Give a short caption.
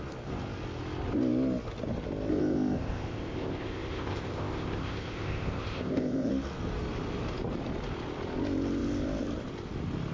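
Beta XTrainer 300 two-stroke single-cylinder dirt bike engine, revved in repeated sharp throttle bursts that rise and fall, with steadier lower running in between.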